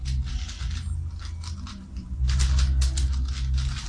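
Speed-cube puzzles turned rapidly by hand: a quick run of plastic clicks and rattles, denser from about halfway through, over a steady low hum.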